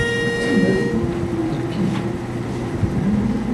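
A pitch pipe sounding one steady, reedy note to give the starting pitch; it stops about a second in. Voices then hum lower held notes, finding their starting pitches.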